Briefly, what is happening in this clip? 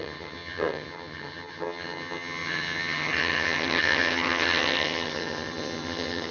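Amtrak P42DC diesel locomotive approaching at speed.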